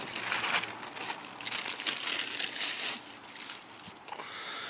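Plastic grocery bags rustling and crinkling as groceries are handled and loaded into a car. The sound comes in a quick run of irregular bursts over the first three seconds, then eases off.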